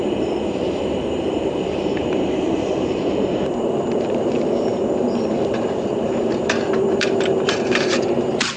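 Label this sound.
rifle handling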